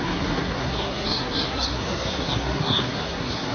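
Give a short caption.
Steady rush of churning river water and waterfall spray, with a low boat-engine hum underneath. Birds chirp quickly and repeatedly over it in short runs.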